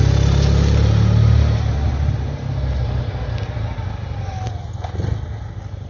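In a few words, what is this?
motorcycle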